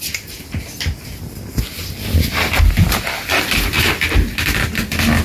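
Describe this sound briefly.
Cocker spaniel puppies shuffling and climbing over each other on fleece bedding.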